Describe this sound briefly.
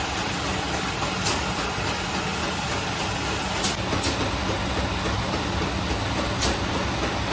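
Automatic flatbread oven machine running with a steady low hum and noise.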